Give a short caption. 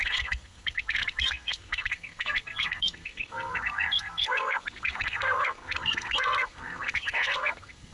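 Quail calling in a dense, rapid run of short repeated calls.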